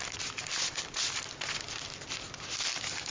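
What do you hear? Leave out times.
Paper CD sleeve and packaging inserts rustling and crinkling as they are handled and lifted out of a phone box, in short irregular bursts.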